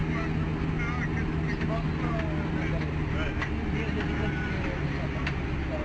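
Steady low engine drone and road noise heard from inside a moving vehicle, with indistinct voices and small rattles over it.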